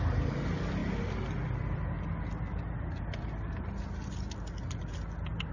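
Cats chewing dry kibble, with a run of sharp crunching clicks in the second half, over a steady low rumble of road traffic.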